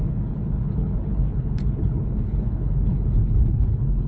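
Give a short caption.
BMW M4 Competition's twin-turbo inline-six heard from inside the cabin while driving, its engine note rising and falling with the throttle.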